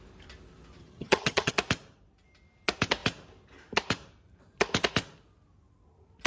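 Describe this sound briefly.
Pneumatic upholstery staple gun firing into fabric on a sofa frame: sharp clacks in quick runs of two to seven shots, six runs in all, the last a single shot.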